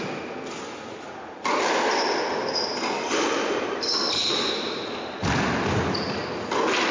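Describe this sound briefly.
Squash rally.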